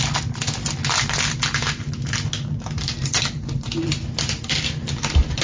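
Irregular crinkling and small clicks from bags of plastic building-block pieces being handled and opened.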